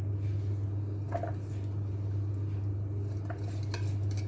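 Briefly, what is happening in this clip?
Light clicks and knocks of handling in a kitchen: tomato peels being dropped by hand into a plastic food-processor bowl, with the bowls knocking now and then.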